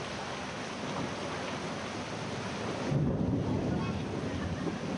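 Steady rushing and splashing of floodwater in a flooded street, with a heavy low rumble coming in about three seconds in.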